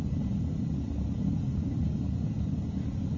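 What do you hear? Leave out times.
Propane burner of a stainless-steel melting furnace burning steadily, a constant low rumble.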